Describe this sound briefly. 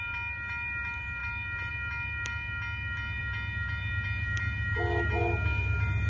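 Railroad crossing bell ringing steadily while an Amtrak passenger train approaches, its rumble growing louder.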